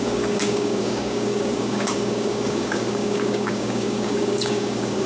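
A person biting into and chewing a crispy chicken tortilla wrap, with four short, sharp crunches spread through, over a steady low hum.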